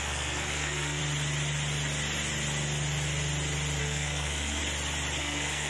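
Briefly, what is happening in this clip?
A 5-gallon bottle washing machine running.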